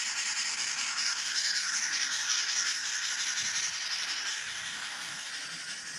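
ESU LokSound 4.0 sound decoder in a Liliput model Nord 231 steam locomotive, playing a real steam locomotive's exhaust as a fast, even run of hissing chuffs through the model's small speaker while it runs. The sound fades over the last couple of seconds.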